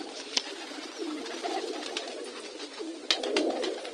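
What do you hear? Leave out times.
Domestic pigeons cooing.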